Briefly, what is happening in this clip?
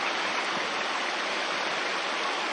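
Shallow river water streaming over a concrete low-water causeway, a steady rushing.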